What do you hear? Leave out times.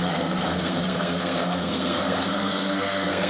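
Several speedway motorcycles racing together, their single-cylinder engines at full throttle with pitches that rise and fall as the riders accelerate down the straights and slide through the bends.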